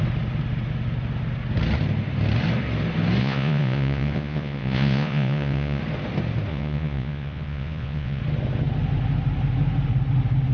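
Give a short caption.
Buick Roadmaster wagon's V8 idling, with a series of quick throttle blips, each revving up and falling back to idle, heard through an exhaust fitted with electric exhaust cutouts.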